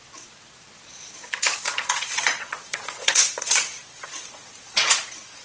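Thin plastic protective sheet rustling and crackling as it is pulled off a new laptop LCD panel: a run of crackles for about two seconds starting a second in, then one more short burst near the end.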